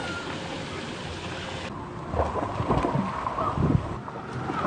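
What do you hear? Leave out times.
Pool water splashing as children run and kick through it, a steady rush of spray.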